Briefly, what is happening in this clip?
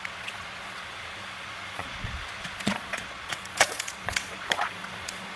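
Handling noise close to the microphone.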